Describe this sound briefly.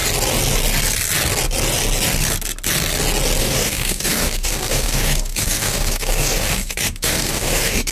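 Velcro (hook-and-loop) strips being peeled apart one after another.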